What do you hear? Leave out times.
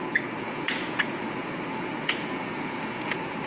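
Latex exam gloves being handled and pulled snug on the hands: scattered sharp snaps and clicks, about eight in all, over a steady background hum.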